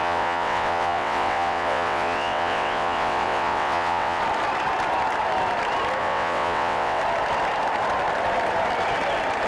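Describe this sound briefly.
Ballpark crowd cheering and applauding a hit, with many voices shouting over the clapping.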